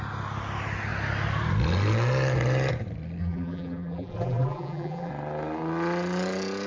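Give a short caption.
2008 Dodge Charger's 3.5-litre V6 running through a straight-piped true dual exhaust with an X-pipe. It drones steadily while cruising.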